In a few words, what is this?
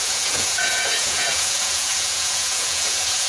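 tabletop grill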